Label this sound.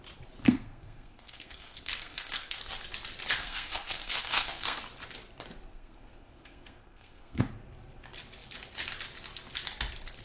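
card pack wrapper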